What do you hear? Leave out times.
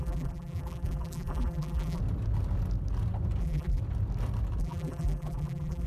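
Car driving on a gravel road, heard from inside the cabin through a dashcam microphone.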